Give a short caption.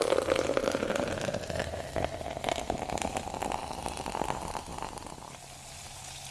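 Dark fizzy drink poured from a glass jar into a tall glass, the pouring pitch rising steadily as the glass fills.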